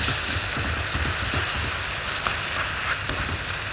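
Chopped vegetables and freshly cracked eggs sizzling steadily in a frying pan, with light scraping as a wooden spoon stirs them.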